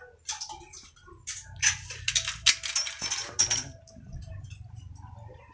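Scattered metallic clinks and rattles from tools and metal parts being handled during engine removal, denser and clattering between about one and a half and three and a half seconds in.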